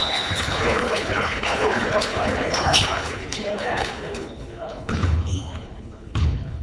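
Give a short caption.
A volleyball being hit and bouncing on a hardwood gym floor: sharp, echoing smacks scattered through a large hall.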